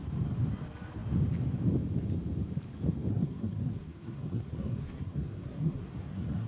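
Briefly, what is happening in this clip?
Wind buffeting a camcorder microphone: a gusty low rumble that swells and fades irregularly.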